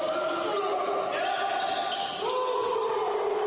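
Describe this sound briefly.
Live basketball game sounds in a gym: the ball bouncing on the hardwood court, sneakers squeaking and players' voices, all echoing in the hall. Long squeaks, some sliding in pitch, come one after another.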